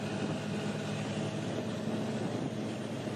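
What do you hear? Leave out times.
ATV engine running steadily at a fairly constant pitch while riding, with a broad noisy hiss over it.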